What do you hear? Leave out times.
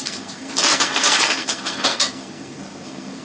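Small plastic LEGO pieces being handled: faint clicks and rattles in short bursts.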